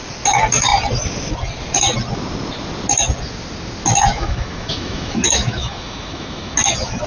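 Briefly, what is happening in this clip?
Computer mouse clicking.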